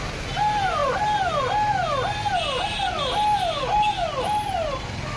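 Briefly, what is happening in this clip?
A police SUV's siren sounding a fast, repeating wail.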